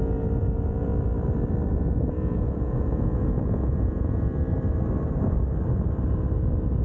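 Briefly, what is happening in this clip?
Kawasaki Ninja 250R's parallel-twin engine running at steady road speed while the bike is ridden, with heavy wind rush on the microphone.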